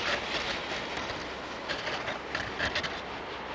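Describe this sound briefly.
Freight train's covered hopper cars rolling past, a steady rumble of steel wheels on rail with irregular clacks over the rail joints.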